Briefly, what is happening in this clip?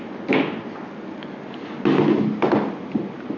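A dozen or so irregular knocks and thuds, in clusters, as a dog paws and scrambles at small balls on a homemade felt-covered wooden billiard board.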